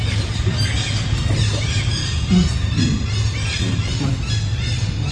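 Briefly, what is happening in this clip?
Birds chirping in quick repeated short calls over a steady low background rumble.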